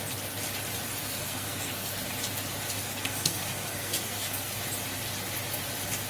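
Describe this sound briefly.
Satay skewers sizzling in a nonstick frying pan: a steady crackle with scattered small pops, over a low steady hum.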